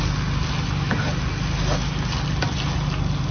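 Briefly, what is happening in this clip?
Chicken, tofu and spinach in oyster sauce sizzling and bubbling in a nonstick wok, stirred with a wooden spatula that gives a few faint ticks against the pan, over a steady low hum.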